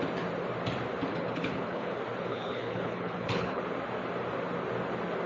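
A few faint, scattered computer keyboard key presses over a steady low hum and hiss of room noise.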